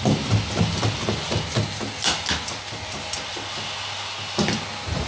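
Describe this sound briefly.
Carpet fitter's knee kicker and hand tools being handled on the floor: scattered light knocks and clicks.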